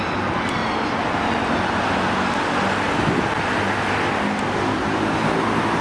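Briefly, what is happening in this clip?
Town-centre road traffic: cars running and passing along a busy street.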